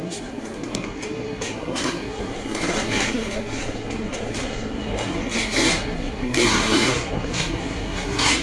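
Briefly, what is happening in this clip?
Tram running, heard from inside the passenger cabin.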